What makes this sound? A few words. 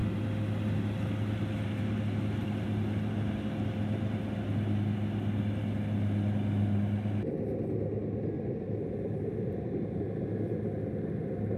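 combine harvester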